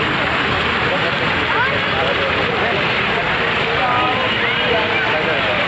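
Ornamental fountain jets splashing steadily into a pool of water: a continuous rushing hiss.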